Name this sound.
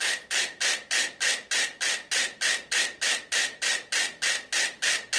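metronome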